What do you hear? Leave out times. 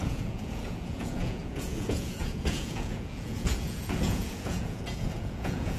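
Diesel locomotive of a container freight train approaching and passing close by.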